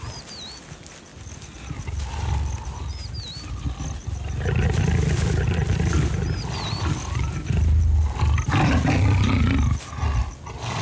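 A pair of leopards growling while mating: low, rough growls that build from about two seconds in and come in several loud bursts through the middle. A bird gives a short chirp every few seconds.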